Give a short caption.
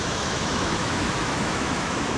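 Whitewater mountain stream rushing over boulders.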